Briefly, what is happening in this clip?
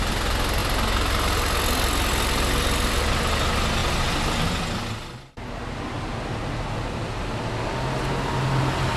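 Route buses' engines running as they move through the station, with tyre and traffic noise.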